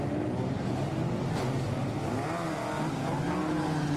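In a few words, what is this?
stock car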